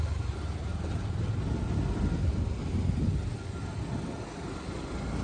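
Steady low rumble of a road vehicle on the move: engine and road noise while driving.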